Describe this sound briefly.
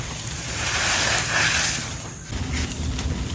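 Packed powder being crushed, a crisp crunching.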